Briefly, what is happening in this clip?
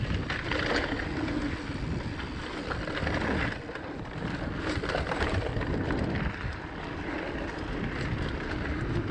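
Decathlon Rockrider mountain bike ridden along rocky dirt singletrack: tyres rolling over dirt and stones, with frequent rattles and knocks over bumps and wind noise on the microphone.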